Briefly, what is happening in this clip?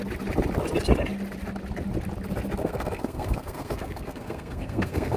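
Wind buffeting the microphone in a low rumble, with a few light knocks and taps from a hand tool worked around a cockpit drain fitting.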